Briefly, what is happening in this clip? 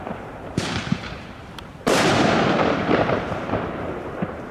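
Aerial fireworks bursting overhead.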